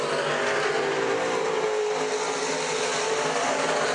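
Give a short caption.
A pack of dirt-track sport modified race cars racing, several engine notes overlapping and rising and falling in pitch as the cars go into and out of the turns.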